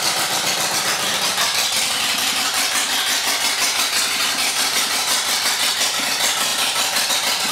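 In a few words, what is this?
motorcycle engine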